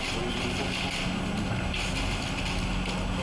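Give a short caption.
Steady hum of diesel bus engines running at a town-centre bus stop, with faint voices of passers-by now and then.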